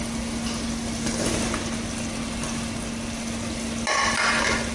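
Chicken masala frying gently in a pot, a soft steady sizzle with a steady low hum under it. About four seconds in, a brief louder burst of sizzle and clatter as raw potato pieces go into the hot pot.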